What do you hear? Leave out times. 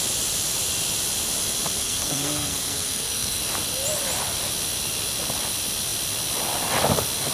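A steady, high-pitched chorus of insects in the woods, in several even bands.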